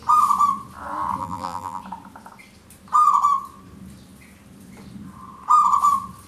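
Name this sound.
zebra dove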